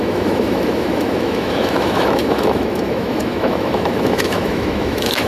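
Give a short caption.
Steady wash of water and wind around a kayak.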